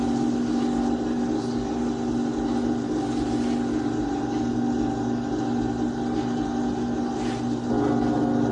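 Electric potter's wheel running with a steady motor hum as wet clay is shaped on it, growing a little louder about seven and a half seconds in.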